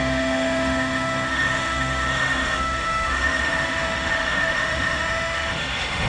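Power drill running steadily as a worker bores holes for the hooks that will hold a pallet box under a truck trailer. Its steady whine carries over a dense grinding noise, and some of the higher tones drop out about five and a half seconds in.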